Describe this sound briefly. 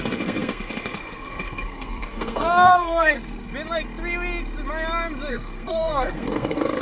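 Dirt bike engine revving up and falling back again and again as the rider works the throttle and shifts while riding the track, with wind rush on a helmet-mounted camera.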